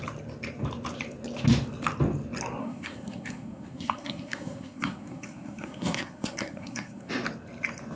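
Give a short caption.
A dog chewing a treat: an irregular run of wet crunches and jaw clicks.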